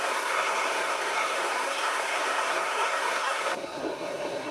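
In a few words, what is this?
metalworking tools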